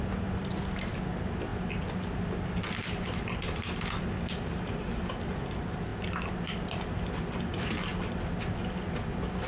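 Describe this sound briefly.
A person eating fried chicken and chicken pot pie, with soft chewing and biting and scattered light clicks of a fork against the pot pie bowl. A faint low steady hum runs underneath.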